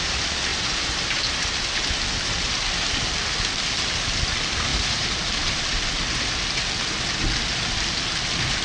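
Heavy rain with hail pelting a paved parking lot: a dense, steady hiss of downpour with scattered sharp ticks of hailstones striking the ground.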